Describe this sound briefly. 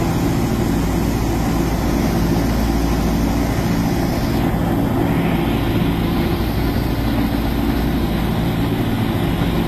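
Ford Tri-Motor's three radial engines and propellers droning steadily in cruise, heard from inside the passenger cabin.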